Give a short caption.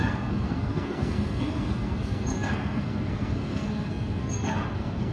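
Steady rolling rumble of a double-stack intermodal train's well cars passing close by, wheels on the rails.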